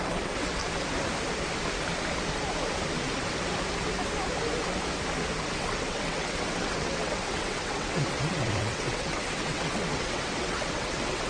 waterfall, Shugakuin Imperial Villa, Kjoto - water flux
garden sonority, voices
Kyōto-shi, Kyōto-fu, Japan, 1 November 2014